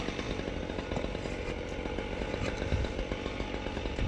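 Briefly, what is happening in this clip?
A small gas engine running steadily at an even pitch.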